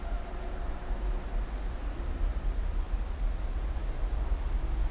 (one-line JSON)
{"title": "enscherange, railroad crossing with gates", "date": "2011-09-13 13:24:00", "description": "At a railroad crossing with gates. The sound of an alarm signal and the closing of the gates then one train passing by - the sound of train hooting in the valley and then another train passing by in the opposite direction.\nEnscherange, Bahnübergang mit Bahnschranken\nEin einem Bahnübergang mit Bahnschranken. Das Geräusch eines Warnsignals und das Schließen der Schranken, dann fährt ein Zug vorbei - das Geräusch des Zugs, der im Tal tutet, dann fährt ein anderer Zug in die entgegengesetzte Richtung vorbei.\nEnscherange, passa à niveau avec barrières\nSur un passage à niveau avec barrières. Le son d’un signal d’alerte et la fermeture des barrières quand un train passe – le bruit du train klaxonnant dans la vallée et ensuite, celui d’un autre train passant dans la direction opposée.", "latitude": "50.00", "longitude": "5.99", "altitude": "320", "timezone": "Europe/Luxembourg"}